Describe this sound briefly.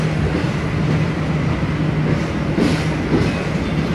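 A CC206 diesel-electric locomotive hauling a long-distance passenger train moves along the platform. Its engine drone and a steady high whine fade as the locomotive moves away.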